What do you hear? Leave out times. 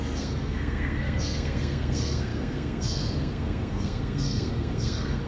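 Milking machine running in a milking parlour.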